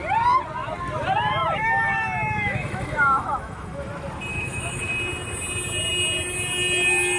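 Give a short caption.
Men shouting chants in rising-and-falling calls over the steady running of motorcycle engines.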